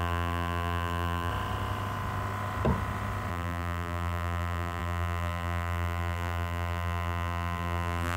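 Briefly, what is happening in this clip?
Steady low hum of aquarium equipment.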